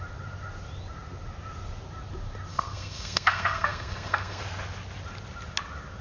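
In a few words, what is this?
turkey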